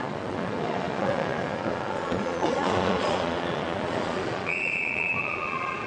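Arena noise of a youth ice hockey game, with spectators' voices throughout. Near the end a long, shrill, steady high note starts suddenly and holds for over a second.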